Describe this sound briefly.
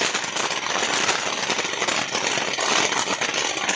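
Heavy rain falling steadily, a dense patter of many small crackling drop hits.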